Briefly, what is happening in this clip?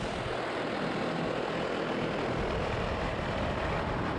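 2013 Trane XB13 three-phase heat pump outdoor unit running in heat mode: a steady compressor hum under the rush of the spinning condenser fan. The unit is iced up, which the owner takes for the sign of a bad control board and/or sensor.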